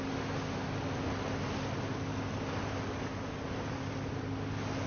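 Tour boat's engine running steadily with a low, even hum, under wind noise on the microphone and the wash of water along the hull.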